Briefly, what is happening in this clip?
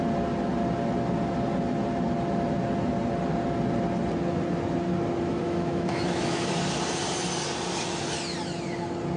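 Shop dust-extraction vacuum running steadily with a constant hum.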